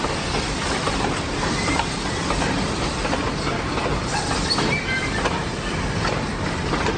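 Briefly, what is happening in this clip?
Steam-hauled goods train of four-wheeled wagons and vans rolling past close by, with a dense rattling clatter of wheels and running gear.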